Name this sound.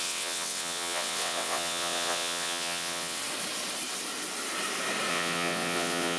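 steam train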